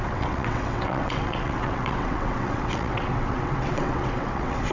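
Bench chisel paring thin shavings from a small wooden wedge by hand pressure: irregular light clicks and scrapes as the edge bites and slices the wood, a louder one near the end.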